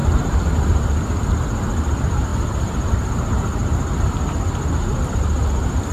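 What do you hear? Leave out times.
Steady outdoor background: a low rumble with a continuous, even, high-pitched insect trill over it.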